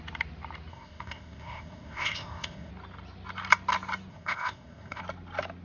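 Plastic air box being worked onto the carburettor of a small two-stroke outboard motor: a string of sharp plastic clicks and knocks, the loudest a little past the middle, over a steady low hum.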